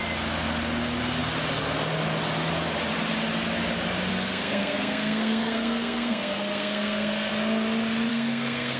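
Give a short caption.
Cars accelerating past on a wet track, their engines rising in pitch through the gears, one after another, over a steady hiss of tyre spray on the wet tarmac.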